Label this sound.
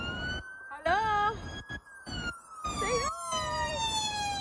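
siren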